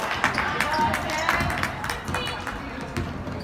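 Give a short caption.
Basketball dribbling and bouncing on a hardwood gym floor during play, with short sharp knocks scattered throughout, over indistinct voices of players and spectators echoing in the gym.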